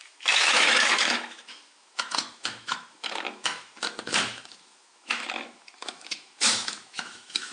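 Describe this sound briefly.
Large plastic toy building bricks clattering as hands rummage through a pile of them, in a few long rattling spells, with many single sharp clicks between them as pieces are handled and snapped together.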